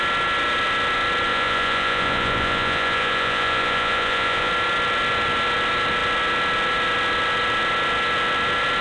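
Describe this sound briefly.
T-Rex 600 RC helicopter's motor and spinning rotor heard from a camera mounted on the helicopter in flight: a loud, steady whine of near-constant pitch over a dense hiss.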